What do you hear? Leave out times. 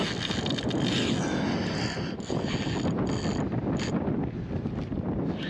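Fishing reel working against a hooked white sturgeon: a fast mechanical whirring and clicking of reel gears and ratchet, with a few brief breaks.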